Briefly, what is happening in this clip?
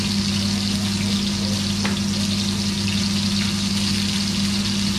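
Burger patty sizzling in a frying pan, a steady hiss with small crackles, over a steady low hum.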